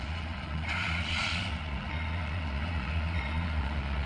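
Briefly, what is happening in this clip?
Norfolk Southern diesel locomotive sounding its multi-note horn in five blasts.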